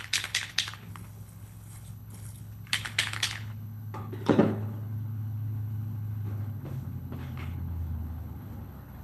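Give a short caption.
Aerosol spray paint can being shaken.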